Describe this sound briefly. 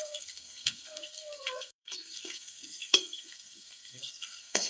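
Mushrooms frying in oil in an iron wok over a wood fire: a faint, steady sizzle.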